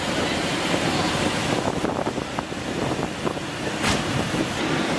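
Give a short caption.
Three-layer continuous nut roasting machine running with a steady mechanical rumble.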